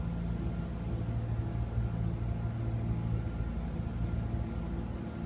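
Steady low drone of an idling engine, a level hum with a low rumble beneath it.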